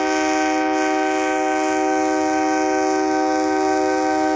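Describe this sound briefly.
Loram rail grinder train's air horn sounding at a grade crossing in separate blasts.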